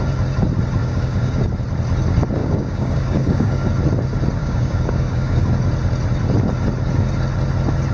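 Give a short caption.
International 1600 truck's 345 cubic-inch V8 gas engine idling steadily.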